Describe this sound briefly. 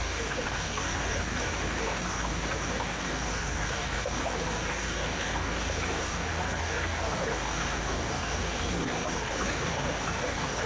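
Small woodland creek running shallow over rocks: a faint, steady trickle of water.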